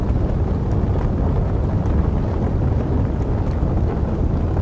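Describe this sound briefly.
Steady low rumble of wind, with faint, scattered crackles from burning wood logs over it.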